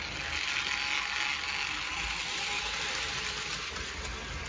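Hornby Dublo 2-6-4 tank model locomotive running slowly with its goods wagons, its motor and gears whirring steadily and its wheels rattling on the metal three-rail track. It is loudest a second or two in, as it passes closest, then fades a little as it draws away.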